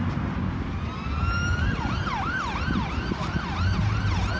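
Siren sounding: a rising wail for about a second and a half, then switching to a fast yelp that sweeps up and down about three times a second.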